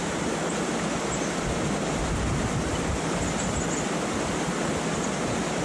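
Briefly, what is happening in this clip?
Steady rush of river rapids.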